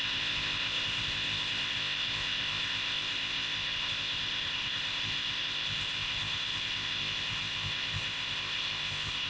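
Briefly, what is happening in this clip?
Bell 430 twin-turbine helicopter in steady flight, heard from outside the cabin: a steady high turbine whine over rushing airflow, with a low rotor-drive hum beneath.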